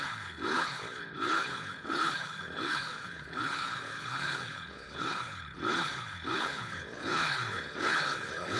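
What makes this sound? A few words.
motorcycle engine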